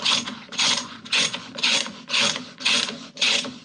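Hand ratchet being worked back and forth to tighten a bolt, about two strokes a second, each stroke a quick run of pawl clicks.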